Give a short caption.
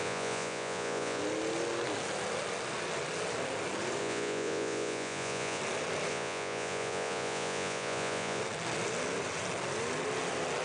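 Many full-size demolition derby cars running at once, their engines repeatedly revving up and dropping back as they drive and ram one another, with a few knocks of collisions among them.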